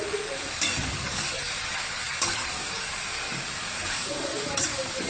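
Spatula stirring sliced onions and raw mango in a hot kadhai, knocking against the pan three times over a steady sizzle of frying.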